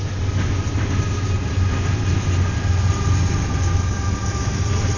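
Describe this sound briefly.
Freight cars of a passing mixed freight train rolling by: a steady low rumble of steel wheels on rail, with faint high whining tones over it.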